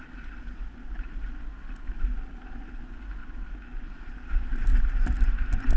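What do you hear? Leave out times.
Wind buffeting a helmet camera's microphone during a fast mountain bike descent on a dirt trail, a loud steady rumble with the rattle of the bike over rough ground.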